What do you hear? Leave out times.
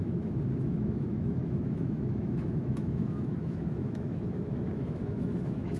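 Steady jet airliner cabin noise in cruise flight: a loud, even rush of engine and airflow heard from inside the cabin, with a few faint ticks.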